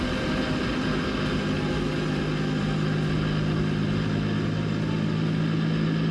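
Diesel semi truck pulling hard at highway speed, its engine's steady drone over heavy wind and road noise; a low hum firms up about a second in. Black smoke from the stacks shows the engine under heavy load.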